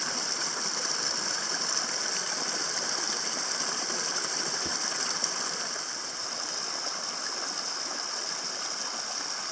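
Small moorland stream running down a grassy slope and splashing over stones: a steady sound of running water.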